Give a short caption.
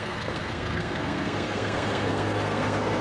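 Street traffic: motor vehicles passing on a city road.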